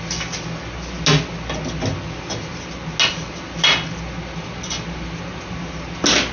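Four short, sharp clicks and knocks, spread out and the third the loudest, from painting tools being handled and set down. A low steady hum runs underneath.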